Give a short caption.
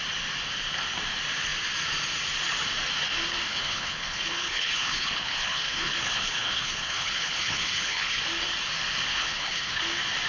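1/8-scale electric RC buggies racing around a dirt track: a steady high hiss of brushless motors and tyres.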